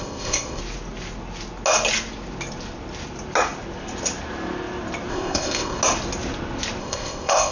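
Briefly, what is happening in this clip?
Stainless steel mixing bowl clinking as seasoned chives are tossed in it.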